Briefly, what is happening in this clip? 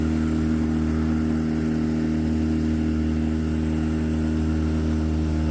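Honda four-stroke outboard motor running at a steady speed, pushing the boat along. Its note holds one even pitch.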